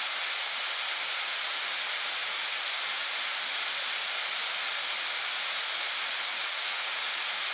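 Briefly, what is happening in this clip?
Heavy rain falling on a sheet-metal roof: a dense, steady hiss that stays even throughout, with no thunder.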